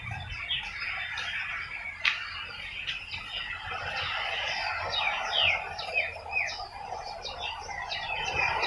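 Garden birds chirping and calling, many short chirps overlapping, with a few quick falling notes in the middle, and one sharp click a couple of seconds in.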